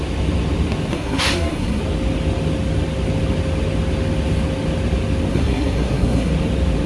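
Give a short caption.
Steady low machine hum and rumble.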